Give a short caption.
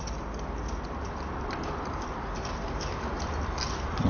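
A steel socket tool turning a 13 mm nut off a brush cutter's gear head.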